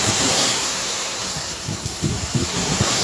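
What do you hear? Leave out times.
Sea waves washing in and breaking against a concrete seawall, the surf swelling and easing in surges.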